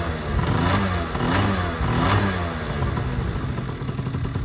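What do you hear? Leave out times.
A cold Minarelli horizontal two-stroke scooter engine, bored out to 70cc and running a larger 88 main jet, running just after being started.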